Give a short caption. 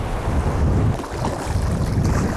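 Wind rumbling on the microphone over surf washing through the shallows.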